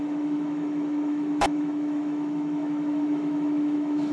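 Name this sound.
fiber opening machine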